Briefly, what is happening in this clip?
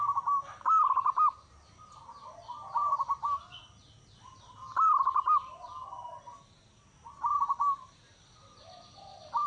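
Zebra dove (perkutut) singing.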